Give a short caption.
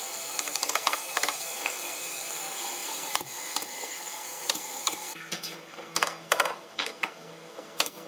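Workshop handling of pine chair slats: scattered knocks and clicks of wood being set in place.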